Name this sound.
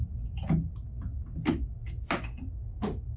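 tool handling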